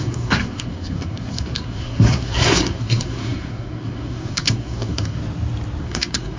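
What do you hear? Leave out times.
Plastic lid of a tub of flooring adhesive being pried off by hand: irregular sharp clicks and snaps as the rim is worked loose.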